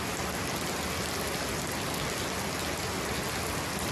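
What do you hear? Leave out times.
Heavy rain falling steadily: a dense, even hiss of rain on the ground and roofs, with scattered individual drop hits.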